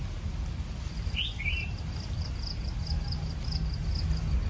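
Outdoor ambience: an insect trilling in a steady run of high pulses, and a bird chirping twice about one and a half seconds in, over a steady low rumble.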